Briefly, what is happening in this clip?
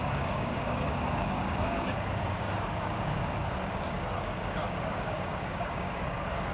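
Steady motorway traffic noise from vehicles passing at speed, with indistinct voices in the background.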